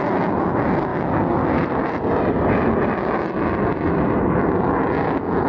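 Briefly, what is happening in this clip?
F-35A fighter jet's single afterburning turbofan roaring past in flight.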